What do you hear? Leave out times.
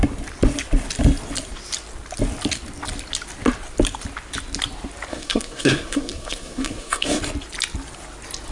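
Close-up eating sounds of two people chewing fried rice and chicken Manchurian eaten by hand: wet chewing and lip smacking with many short, irregular clicks.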